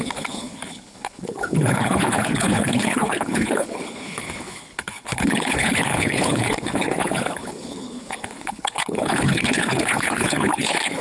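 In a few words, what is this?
water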